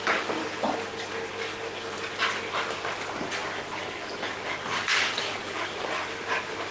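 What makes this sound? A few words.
dog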